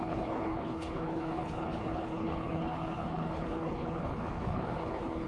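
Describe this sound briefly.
183/189-series DC electric multiple unit running at speed, heard from the vestibule deck: its MT54 traction motors whining at a few steady pitches over the rumble of wheels on rail, with a few faint clicks.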